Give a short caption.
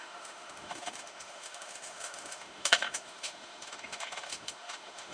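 Scattered clicks and light metallic clinks of a Corsair all-in-one liquid cooler being unscrewed and lifted out of a PC case: screwdriver on screws, the pump block, tubes and radiator fan frame knocking against the case. A faint steady hum lies underneath.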